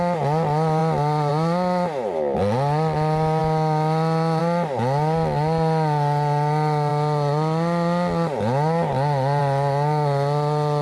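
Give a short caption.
Two-stroke chainsaw running at full throttle, cutting crosswise through a thick trembesi (rain tree) log.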